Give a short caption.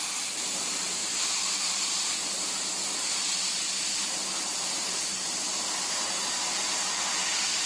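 Fiber laser cutting machine cutting sheet metal: a steady hiss from the cutting head, with a low steady hum underneath.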